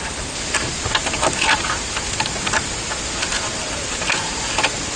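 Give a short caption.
Dry bamboo strips being handled and wrapped around a bamboo fence joint.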